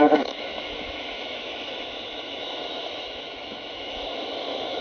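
Shortwave static hissing steadily from a small portable radio's speaker while it is tuned between stations during a band scan, with a few faint steady whistle tones in the hiss.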